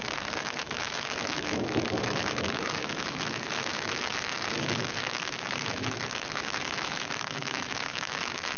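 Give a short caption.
Steady thunderstorm rain falling on surfaces, an even hiss.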